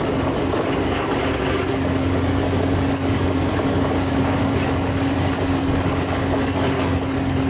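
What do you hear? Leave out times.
Caterpillar excavator's diesel engine and hydraulics running steadily as it works a wick drain rig, which drives a steel probe into the ground.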